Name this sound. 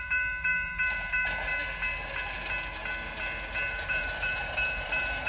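crossing bell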